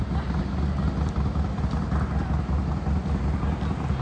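Wind buffeting a phone microphone outdoors, a constant low rumble that rises and falls in gusts.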